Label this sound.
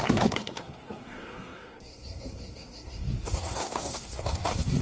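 car tyre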